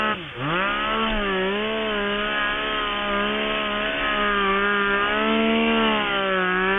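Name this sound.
snowmobile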